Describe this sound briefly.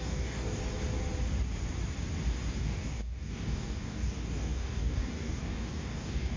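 Freight train cars rolling over a steel girder bridge: a loud, steady rumble of wheels on rail.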